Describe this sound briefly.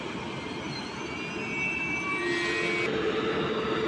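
A WAP7 electric locomotive and its passenger coaches rolling past close by: steady wheel-on-rail rumble.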